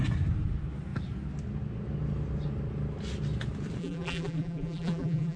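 Truck engine running steadily with a low hum, with a few sharp clicks and knocks over it.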